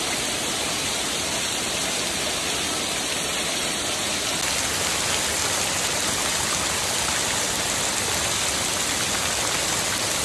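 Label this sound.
rain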